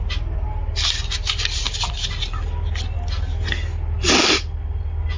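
Light rustles and clicks of a plastic blister pack on its card being handled and put down, with one short, louder rush of noise about four seconds in, the loudest sound here. A steady low hum runs underneath.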